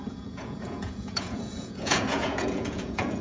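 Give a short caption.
Ceramic radiants of a Dearborn Model B gas heater scraping and clicking as they are set by hand into place in front of the burner, a run of irregular scrapes and light knocks.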